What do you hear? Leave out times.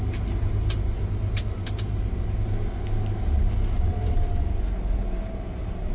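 Inside a moving bus: a steady low engine and road rumble.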